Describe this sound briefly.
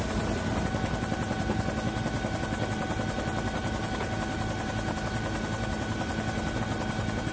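UH-1N Huey helicopter in flight, heard from inside the cabin.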